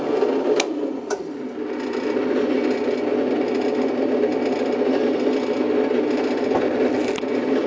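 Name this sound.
drill press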